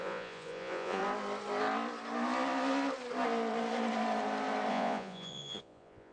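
Rally car engine pulling hard out of a gravel hairpin, its pitch climbing and dropping back several times through gear changes for about five seconds. It then falls away and cuts off suddenly about five and a half seconds in.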